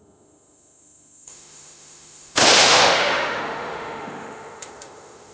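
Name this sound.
rifle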